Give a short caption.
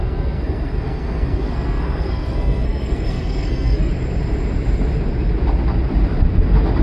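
R188 subway train on the elevated (7) Flushing Line running past, a steady rumble with the clatter of wheels over rail joints.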